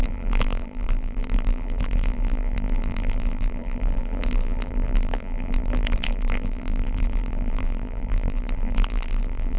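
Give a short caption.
Steady wind rumble and road noise from riding a bicycle.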